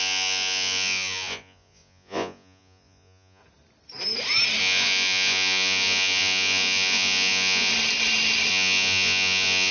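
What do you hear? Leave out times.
Cordless drill with a small bit drilling a pilot hole into a rusted broken screw.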